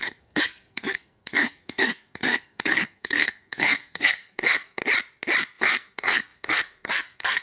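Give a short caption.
A hooked-blade hand deburring tool scraping along the cut edge of an aluminum panel, shaving off laser-cutting slag and burr.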